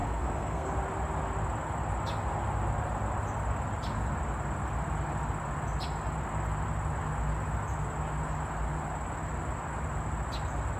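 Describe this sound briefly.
Outdoor background noise: a steady low rumble under a continuous thin high whine.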